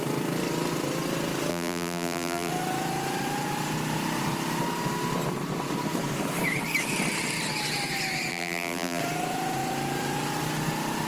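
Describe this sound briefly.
Go-kart engine heard from on board at racing speed, its pitch climbing steadily as it accelerates.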